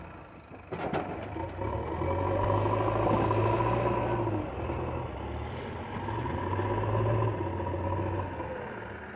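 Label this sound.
backhoe loader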